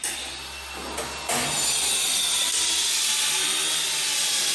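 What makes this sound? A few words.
power tool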